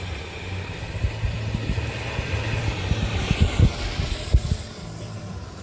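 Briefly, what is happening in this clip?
Oxy-acetylene torch flame hissing steadily while it heats a steel rivet to red heat for hot riveting a Jeep frame. Several sharp clicks.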